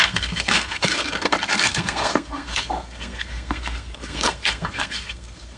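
Plastic sugar container being handled and worked open: irregular clicks, scrapes and rustles of plastic, the loudest about a second in and again around four and a half seconds.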